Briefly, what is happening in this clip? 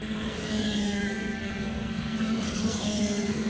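Racing kart engines running at speed on a circuit, their pitch rising and falling as the karts pass and accelerate.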